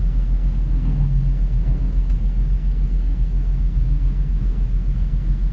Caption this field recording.
small peninsula between river Rhein and Mülheim harbour. a cargo ship is passing downstream, wind in the trees, (Sony PCM D50, DPA4060)